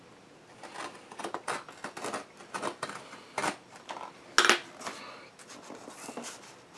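Scratching, scraping and small clicks of a tool cutting along the taped seam of a mailed package, with one sharp, loud click about four seconds in.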